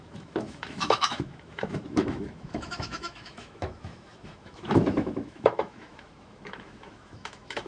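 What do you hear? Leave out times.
Young goats bleating several times.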